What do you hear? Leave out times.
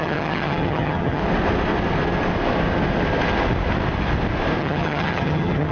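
Snowmobile engine running steadily under way along a trail, its note shifting a little with the throttle.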